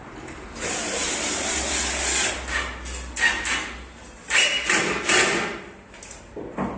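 Cordless drill-driver running against a wood-grain laminated furniture panel. There is one long run about half a second in, then several shorter bursts that stop and start, and a last short one near the end.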